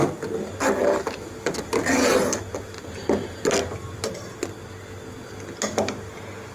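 Metal spoon scraping and clinking against a metal pot while stirring milk as it curdles with lemon juice. There are several sharp clicks, about four, between short stretches of scraping.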